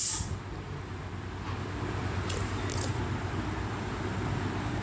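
Pastel crayon rubbing softly on paper over a low background rumble, with two faint clicks about halfway through. A loud steady hiss cuts off suddenly just after the start.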